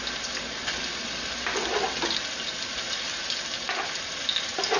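Sliced onions and red and green bell peppers sizzling steadily in hot vegetable oil in a metal skillet, with a few sharp clicks of metal tongs handling the peppers.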